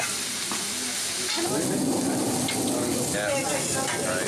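Food sizzling on a hot griddle plate: a steady frying hiss with scattered small clicks and pops. A fuller low background murmur rises about one and a half seconds in.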